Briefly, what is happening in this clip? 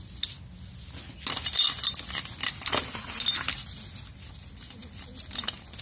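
Scattered metallic clinks and taps as a Honda Elysion's rear brake caliper and a metal hand tool are handled and knocked together.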